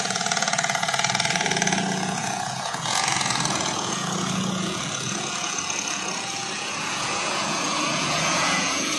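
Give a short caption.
UD Trucks Quester diesel lorry's engine running as it pulls slowly past, with motorcycle engines passing close.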